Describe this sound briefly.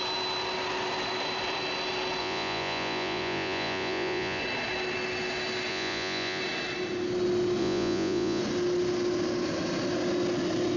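A KLM Boeing 747-400's four General Electric CF6-80C2 turbofans whining at taxi power as the jumbo jet taxis toward the listener. High steady tones sit over a rushing noise.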